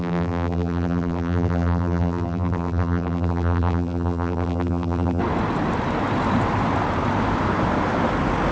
City ambient 02
ambience, Budapest, street